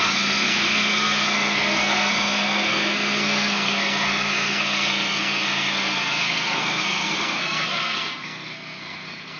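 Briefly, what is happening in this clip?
Lucas Mill portable swing-blade sawmill running, its circular saw blade cutting through a log.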